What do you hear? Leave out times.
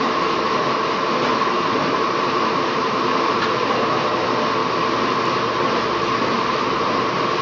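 Steady fan noise: an even whir and hiss with a faint constant hum underneath, unchanging throughout.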